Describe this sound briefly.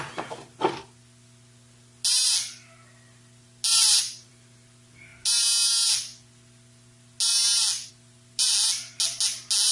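Piezo buzzer of a homemade MkII pinpointer metal detector beeping each time metal comes near its search coil: many separate buzzy beeps of varying length, some in quick runs and some held longer, with a slight bend in pitch.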